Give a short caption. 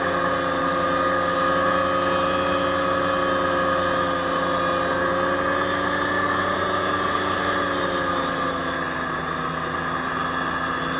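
Aerocruiser SA-1100 hovercraft running steadily under way.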